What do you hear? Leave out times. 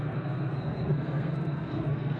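Many Spitfire fighters' V12 piston engines droning together as a large formation flies past.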